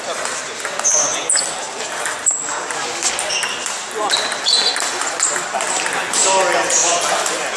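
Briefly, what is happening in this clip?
Table tennis ball clicking off bats and table in rallies.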